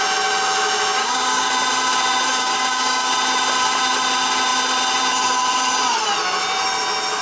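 Stand mixer motor running with a steady whine as it beats butter, sugar and eggs. The pitch steps up as the speed is turned up about a second in, and drops back down near the end.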